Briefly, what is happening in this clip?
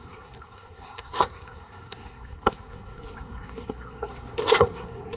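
Cleaver chopping a firm vegetable into cubes on a wooden cutting board.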